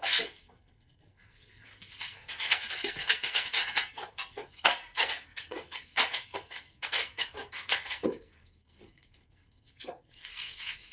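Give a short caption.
Irregular rubbing and scraping with short knocks from hand work on the ceramic tiles of a kitchen counter.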